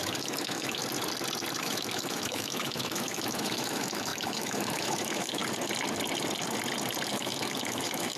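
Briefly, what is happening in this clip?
A thin stream of water falling into a shallow muddy pool and splashing steadily, with many small splashes and patters throughout.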